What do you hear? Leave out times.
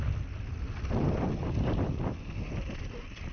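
Wind buffeting a GoPro Hero 7's microphone as a Whyte G-170 mountain bike rolls fast down a dirt and stone trail, with tyre noise and the bike rattling over bumps.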